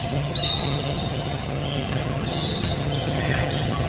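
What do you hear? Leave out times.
Basketball game on a hardwood gym court.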